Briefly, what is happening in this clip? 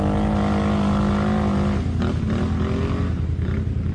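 Quad bike engines: one is revved hard as an ATV climbs a steep slope.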